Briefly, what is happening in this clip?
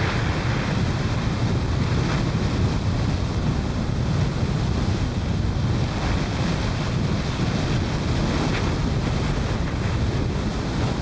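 Wind rushing over the microphone of a camera on a moving motorcycle.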